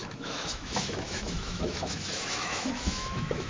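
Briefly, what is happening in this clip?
Rubbing and light knocks.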